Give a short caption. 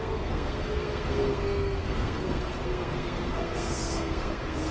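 New York City 7 train subway car running, heard from inside.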